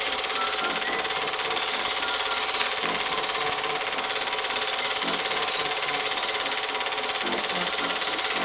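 Super 8 film projector running, its steady mechanical clatter laid over the film's soundtrack with a constant tone through it.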